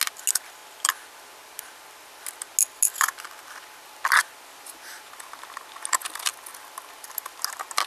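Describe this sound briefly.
Plastic housing of a plug-in power meter handled and fitted back together by hand: scattered light clicks and taps.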